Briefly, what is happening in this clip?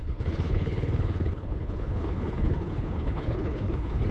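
Steady rumble of a vehicle on the move, with wind rushing over the microphone.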